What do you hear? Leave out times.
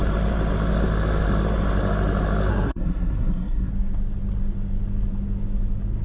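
Nissan Pathfinder R51's engine running at low, steady revs as the SUV crawls off-road. The sound changes abruptly several times between stretches. A faint steady whine is heard in the later stretches.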